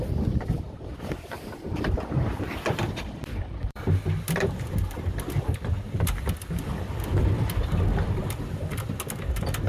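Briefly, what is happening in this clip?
Steady low rumble of a fishing boat at sea, with wind buffeting the microphone, broken by scattered clicks and knocks from handling gear.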